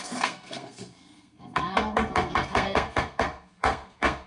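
A silicone spoon stirring thick chocolate chip zucchini bread batter in a mixing bowl. From about two seconds in it knocks against the bowl in a rapid run of about six knocks a second, slowing to a couple of single knocks near the end.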